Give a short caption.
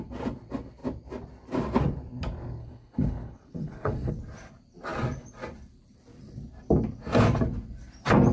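Irregular knocks, thuds and scrapes of objects being handled, some loud.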